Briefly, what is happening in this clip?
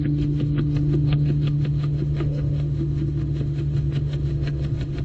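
Female barn owl scratching at very high speed inside a nest box.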